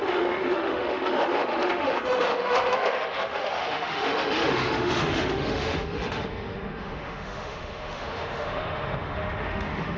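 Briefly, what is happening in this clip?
Jet engine noise from a fighter jet flying a display pass, loud and continuous.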